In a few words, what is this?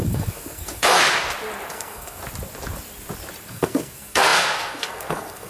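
gunshot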